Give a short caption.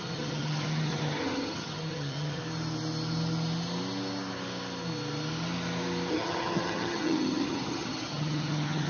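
Bissell upright vacuum cleaner switching on and running over carpet as it picks up dirt and debris.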